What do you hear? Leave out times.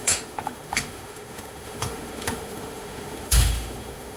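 Wooden spoon stirring boiled chicken pieces in a stainless steel pot, knocking against the pot's side in a handful of scattered clicks.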